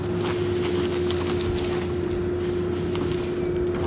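Dry straw rustling and crackling as armfuls are pulled from a pickup bed and tossed onto a compost pile, over a steady machine hum.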